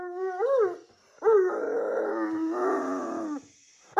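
A Great Dane howling and moaning in long, drawn-out calls as she complains. One call ends about a second in, a longer one lasts about two seconds, and another begins just before the end.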